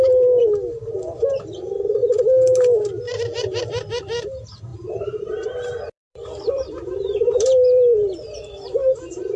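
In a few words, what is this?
dove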